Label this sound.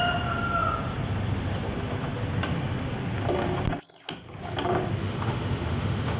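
rooster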